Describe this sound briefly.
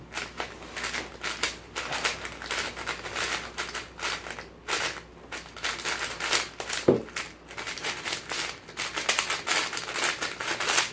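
WuQue 4x4 plastic speed cube being solved: its layers turn in rapid runs of clicking and clacking.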